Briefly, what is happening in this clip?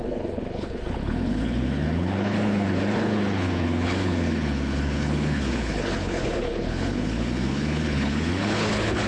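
2003 Nissan Patrol Y61's 3.0-litre turbo-diesel engine under load climbing over rocks.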